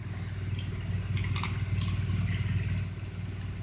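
A steady low hum, a little louder in the middle, with a few faint clicks about one and a half seconds in.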